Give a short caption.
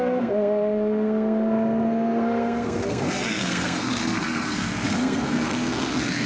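Historic racing car engines at full throttle as the cars pass and accelerate, in several edited clips.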